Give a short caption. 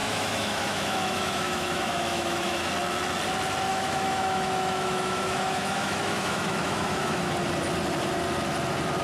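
Farm tractor's engine running steadily under load while it pulls an FAE CH-45 rotary strip tiller through sugarcane-field soil, with the engine note wavering slightly.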